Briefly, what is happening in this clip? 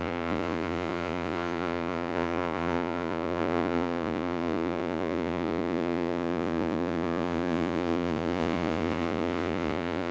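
Freight train headed by a DB class 185 electric locomotive rolling past, a steady noise of wagon wheels on the rails. Faint wavering wheel squeal from the curve runs through it.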